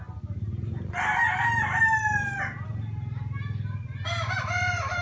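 Rooster crowing twice, each crow a drawn-out call of more than a second.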